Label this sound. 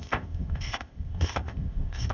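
ratchet wrench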